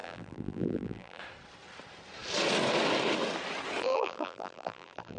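Wind buffeting the camera's microphone in uneven gusts, loudest in a long rushing stretch from about two seconds in.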